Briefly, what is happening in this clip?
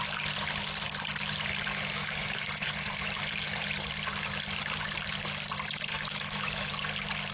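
Water trickling steadily into a fish pond, an even splashing with many small crackles, over a steady low hum.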